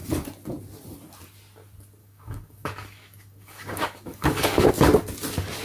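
Large paper pages of a big picture book being handled and turned, a rustling and crinkling of paper in several short strokes that grows loudest about four and a half seconds in.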